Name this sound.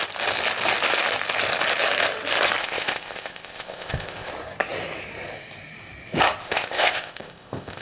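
plastic bag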